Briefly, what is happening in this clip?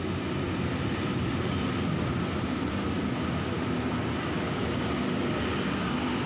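Double-deck electric commuter trains.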